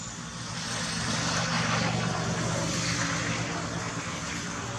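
A steady engine hum with a rushing noise that swells about two seconds in and then eases off.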